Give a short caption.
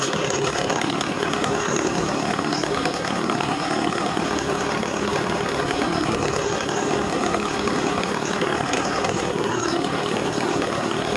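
1955 International TD6 diesel crawler's engine running steadily as the crawler drives along, its steel tracks rolling.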